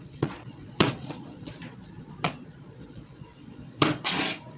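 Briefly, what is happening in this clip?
Chef's knife chopping garlic cloves on a plastic cutting board: quick, irregular taps of the blade on the board, with a few louder knocks.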